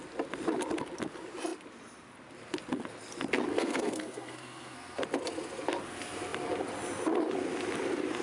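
Bicycle rolling along a street: steady tyre and road noise with scattered rattles and knocks from the bike.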